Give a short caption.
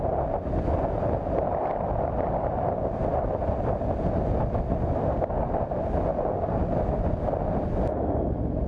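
Adventure motorcycle riding along a dirt road at a steady speed, its engine running under wind noise on the microphone.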